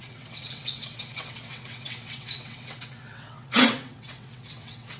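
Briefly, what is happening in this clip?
Small brush scrubbing dust off a laptop's cooling fan: short bursts of dry, scratchy bristle strokes and light ticks.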